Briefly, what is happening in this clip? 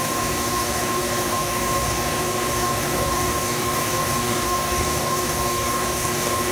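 Electric tilt-head stand mixer running steadily, beating pound cake batter: a constant motor whine that holds one pitch throughout, over a steady hum.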